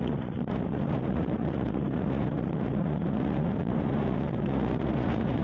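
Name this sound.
wind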